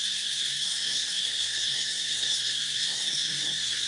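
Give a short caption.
A steady, high-pitched insect chorus that carries on without a break.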